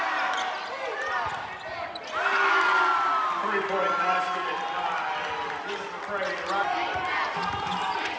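A basketball being dribbled on a hardwood gym floor, under indistinct shouting and voices from players and spectators in the gym.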